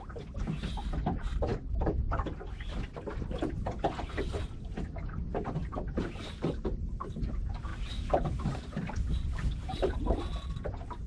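Water lapping and slapping irregularly against the hull of a small boat at rest, over a steady low rumble.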